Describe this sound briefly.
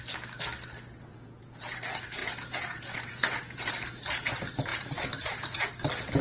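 A fork stirring and scraping quickly around a stainless steel mixing bowl, whisking a wet seasoning paste.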